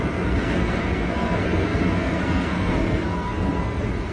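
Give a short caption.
Keikyu 1500 series electric train running at speed, heard inside the passenger car.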